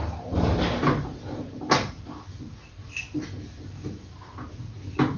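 Washed laundry being pulled out of the drum of a front-loading washing machine: fabric rustling and handling noise, with two sharp knocks, one about one and a half seconds in and one near the end.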